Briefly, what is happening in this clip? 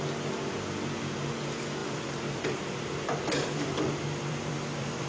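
Steady hum and hiss of a running fan, broken by a few light metal clinks and taps from the churro press and fryer basket.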